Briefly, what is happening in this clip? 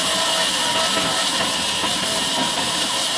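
Horizontal band sawmill blade running through a large log, a steady hiss with a faint whine underneath.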